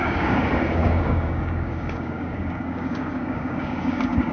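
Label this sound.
car traffic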